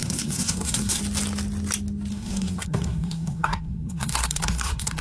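Plastic wrapping crinkling and tearing as a small cardboard mystery toy box is unwrapped and opened, then paper packing rustling inside it: many quick crackles throughout.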